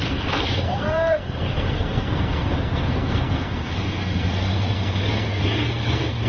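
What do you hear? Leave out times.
Car engine running with a low, steady rumble amid street traffic noise.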